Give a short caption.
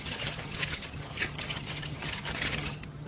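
Paper burger wrapper crinkling and rustling as it is handled and folded back around the burger, in many small irregular crackles.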